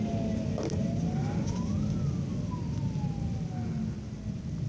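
A faint siren wailing, its pitch slowly falling, then rising and falling again, over a low steady hum. A single sharp click about a second in.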